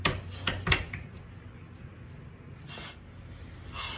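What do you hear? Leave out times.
A metal curtain rod and grommet curtains being handled.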